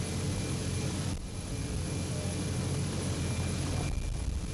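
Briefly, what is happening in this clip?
Jet aircraft engines running on the airfield apron.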